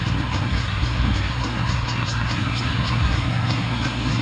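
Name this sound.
outdoor ambience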